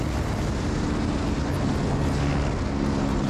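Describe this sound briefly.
Single-cylinder motorcycle engine running hard at fairly steady revs while riding, its pitch drifting gently up and down, under a heavy rush of noise.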